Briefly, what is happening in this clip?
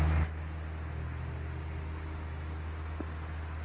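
Steady low hum with hiss of background noise.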